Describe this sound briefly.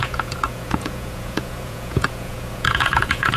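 Skyloong GK61 Pro mechanical keyboard with PBT keycaps being typed on at a typing-test pace of about 62 words a minute: a rapid patter of key clacks in runs, with short pauses between phrases.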